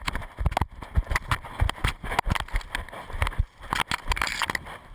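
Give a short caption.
Wind buffeting the microphone of a paraglider pilot's harness-mounted camera, with crackles, knocks and scraping from the harness, lines and fabric as the pilot comes in to land.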